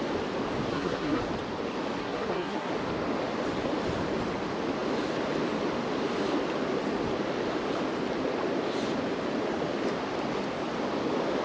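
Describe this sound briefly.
Fast-flowing river water rushing and swirling steadily close by.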